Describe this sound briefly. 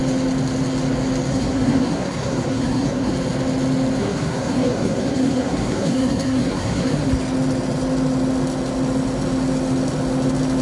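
Flux-cored arc welding with CO2 shielding gas on a vertical (3G) joint.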